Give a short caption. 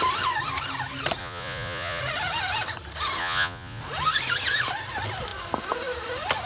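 Electric motor and gears of an RC rock crawler whining, the pitch rising and falling as the throttle is worked, with a few sharp clicks as it crawls over rocks.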